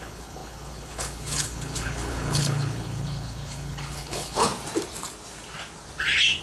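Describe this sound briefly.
A few short, sharp bird chirps.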